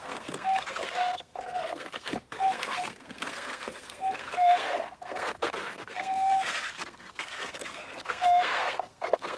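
Minelab gold detector's target tones: short beeps at one steady pitch, coming irregularly as the coil is swept over a buried gold nugget. One longer beep comes past the middle and louder ones near the end. A hiss comes and goes between the beeps.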